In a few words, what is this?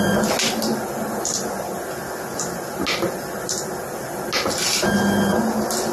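stepper motor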